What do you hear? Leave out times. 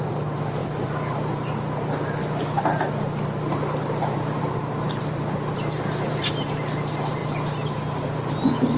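A vehicle engine running with a steady low hum.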